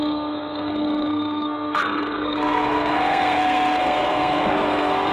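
Automatic blow moulding machine running: a steady mechanical hum with several held tones and a sharp clack about one and a half seconds in. About a second later the hum shifts abruptly to a louder, brighter mix.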